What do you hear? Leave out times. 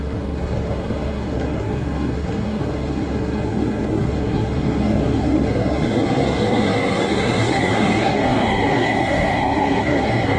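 Utsunomiya LRT HU300 low-floor tram passing over a level crossing.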